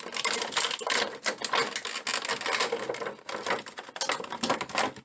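Clear plastic figure packaging crinkling and crackling as hands pull and twist it: a dense run of irregular sharp crackles.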